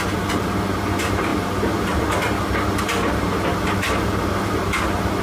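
Hoover WDYN 11746 PG8 washer-dryer tumble-drying shirts and sweaters on its low-temperature mixed-fabrics cycle. The machine gives a steady low hum, and in the second half there are light clicks about once a second as the clothes tumble in the drum.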